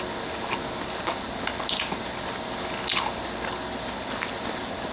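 A person chewing a mouthful of a vegan chick'n patty sandwich on wheat bread: quiet chewing broken by a few short, sharp mouth clicks spread through it.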